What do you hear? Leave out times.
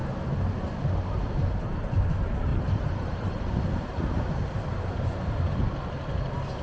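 Busy city street traffic: a steady rumble of engines and tyres.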